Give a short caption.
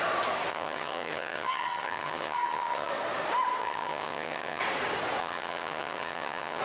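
A small dog barking in short, high yaps.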